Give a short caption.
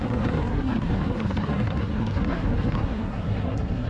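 Wind rushing over the microphone of a mountain bike rider's camera, with the bike and its tyres rattling over rough trail.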